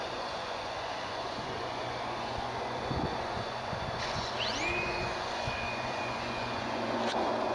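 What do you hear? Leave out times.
An E-flite Carbon-Z electric RC plane's brushless motor, over a steady rushing noise.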